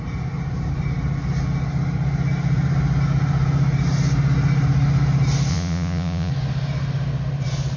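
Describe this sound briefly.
Diesel locomotive engine running with a steady low drone that grows louder.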